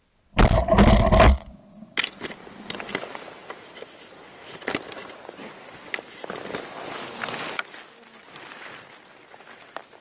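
Shotgun fired at a flying wood pigeon about half a second in, very loud and close, with a short ringing tail. Faint scattered clicks and rustles follow.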